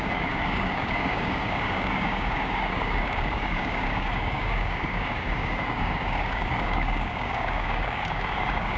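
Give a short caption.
Electric mountain bike ridden over packed snow: a steady high motor whine over continuous tyre noise on the snow and wind buffeting the microphone.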